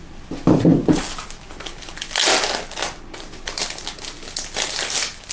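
Paper and packaging crinkling and rustling as it is handled and unfolded, in irregular bursts, the loudest crackle about two seconds in.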